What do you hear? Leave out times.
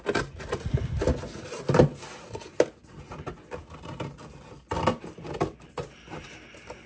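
Scissors snipping through a thin paperboard cracker box, with irregular crisp clicks of the blades and the crackle and rustle of the cardboard being handled.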